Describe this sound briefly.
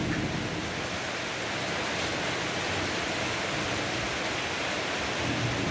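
Heavy rain pouring steadily.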